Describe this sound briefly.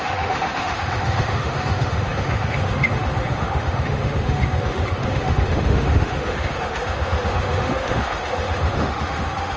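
Công nông three-wheeled farm truck's single-cylinder diesel engine chugging steadily under way, hauling a load of gravel.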